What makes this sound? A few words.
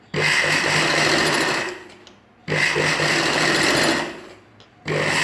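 sewing machine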